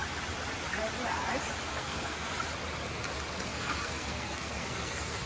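Steady rush of the River Derwent's shallow water running over its stony bed.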